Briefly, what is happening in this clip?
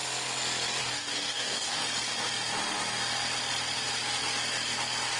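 A few light clicks.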